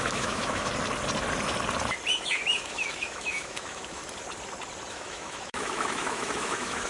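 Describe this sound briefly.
Large pot of fish curry bubbling and simmering, a steady hiss that comes in two stretches separated by quieter outdoor ambience.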